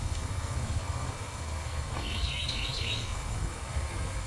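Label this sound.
bird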